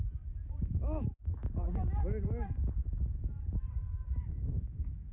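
Men shouting on a football pitch, two loud rising calls about a second and one and a half seconds in, over a steady low rumble, with a brief dropout in the sound between them.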